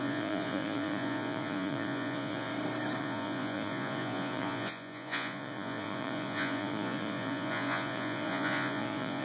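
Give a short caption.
Rostock-style delta 3D printer running a fast print: its stepper motors give a steady mechanical whine and hum as the head moves.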